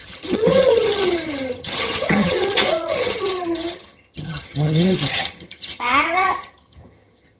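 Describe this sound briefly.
Young children's wordless voices, pitch rising and falling in short calls.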